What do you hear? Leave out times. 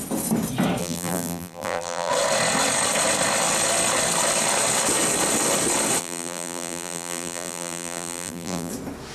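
Air blower forcing air into a charcoal forge while a steel knife blade heats for hardening.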